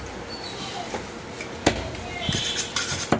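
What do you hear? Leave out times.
Heavy butcher's knife chopping through goat ribs into a wooden chopping block.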